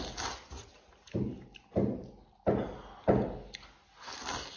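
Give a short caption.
Close-up eating sounds of a man slurping and chewing a bowl of flat noodle pieces in soup: a short slurp.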